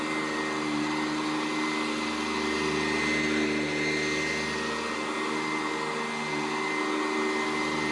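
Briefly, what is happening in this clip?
Sanitaire SC889A commercial upright vacuum cleaner running steadily on carpet, a constant motor whine with a high tone over a rushing hiss, swelling slightly now and then as it is pushed across the floor.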